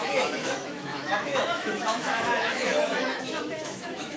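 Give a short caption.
Several people talking at once: overlapping conversational chatter with no single clear speaker.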